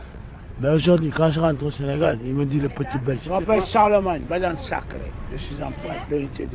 Brussels, Place de Moscou, Charlemagne, a homeless person.
SD-702, Rode NT4.
Saint-Gilles, Belgium, June 2011